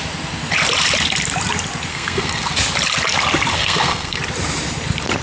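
Shallow muddy water sloshing around a person's legs as he wades, in a few soft surges about two seconds apart.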